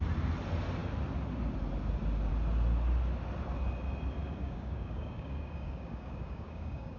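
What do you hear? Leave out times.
Outdoor city traffic noise.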